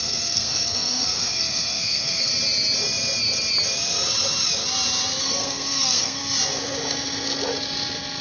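Small electric motor and gear train of an RGT 186100 RC rock crawler whining as it crawls over rocks, the pitch wavering up and down with the throttle.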